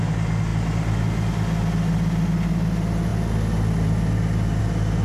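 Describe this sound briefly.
Heavy diesel trucks in a convoy passing one after another, their engines a steady low rumble with road noise over it.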